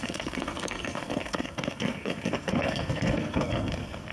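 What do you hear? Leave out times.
Several athletes sprinting on a paved track.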